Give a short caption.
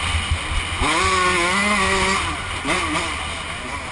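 KTM 105 two-stroke dirt bike engine being ridden hard, its revs climbing and falling over and over as the throttle is worked, with wind rushing over the helmet-mounted microphone.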